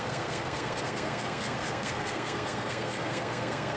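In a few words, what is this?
pen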